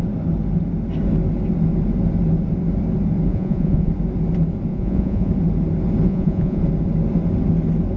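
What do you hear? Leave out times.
Cabin sound of a Boeing 737-900ER's CFM56-7B jet engines running at low thrust while the airliner taxis: a steady rumble with a constant low hum.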